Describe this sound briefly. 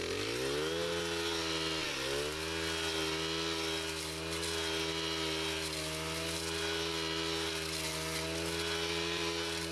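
Echo SRM-3610 brush cutter's two-stroke engine running at high revs while its three-tooth blade cuts tall, thick weeds.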